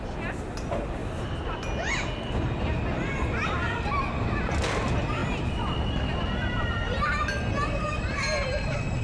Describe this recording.
At Rosemary's Playground, Ridgewood, Queens, Kids playing, sounds of bells, traffic, and the M train.